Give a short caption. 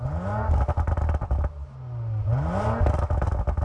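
Exhaust of a 2019 Audi RS5 Sportback's twin-turbo 2.9-litre V6, heard at the tailpipe while the car accelerates. The engine note climbs in pitch several times and drops back sharply at each quick gear change, with small pops and crackles in it.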